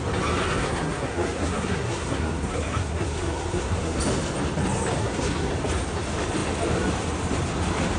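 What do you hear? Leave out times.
Freight cars of a manifest train rolling past at steady speed: a continuous rumble of steel wheels on rail, with clickety-clack as the wheels cross rail joints.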